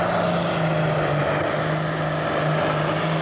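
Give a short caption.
Super Farm class pulling tractor's diesel engine running flat out under heavy load as it drags the pulling sled.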